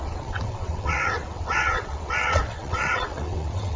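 A crow cawing four times, evenly spaced about two-thirds of a second apart, faint, over a low steady rumble.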